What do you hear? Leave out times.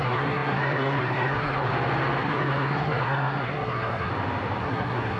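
Three EMD diesel-electric locomotives, turbocharged 16-cylinder 645 engines, working hard as they lug a heavy train up a steep grade. The engines run steadily.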